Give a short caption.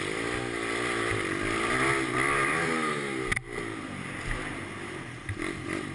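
Kawasaki KLX110 pit bike's single-cylinder four-stroke engine, heard from on board, revving up and falling off again and again under the rider's throttle, with a few sharp knocks.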